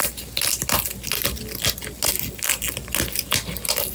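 Homemade 'simple dimple' fidget made from an empty plastic blister pack, its bubbles pressed in and out with the fingers: a quick, irregular run of sharp plastic clicks and crinkles, several a second.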